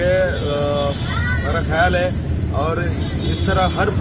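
A man speaking, over a steady low background rumble.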